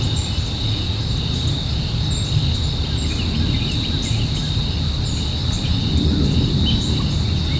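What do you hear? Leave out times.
Outdoor woodland ambience.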